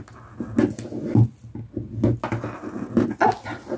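A dog whimpering in a string of short, uneven sounds.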